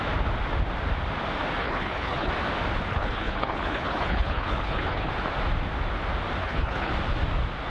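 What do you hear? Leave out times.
Large iceberg breaking up and rolling in the sea: a steady, deep rumble and the surge of churning water, with wind buffeting the microphone.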